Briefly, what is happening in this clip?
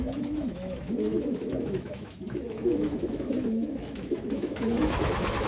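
Racing pigeon cocks cooing to their hens, many calls overlapping without a break, in a small loft with a few brief rustling bursts among them.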